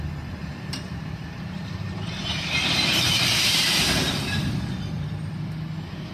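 Distant side-loading garbage truck's diesel engine running steadily. About halfway through, a hiss swells up and fades away over a couple of seconds; it is the loudest sound.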